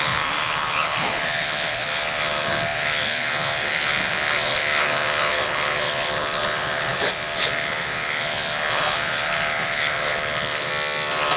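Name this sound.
hair clippers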